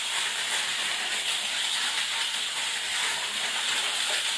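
Two Tamiya Mini 4WD cars running laps on a plastic two-lane track: a steady, high-pitched whirring hiss of their small electric motors and gears.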